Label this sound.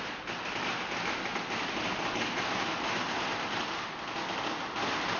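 firecrackers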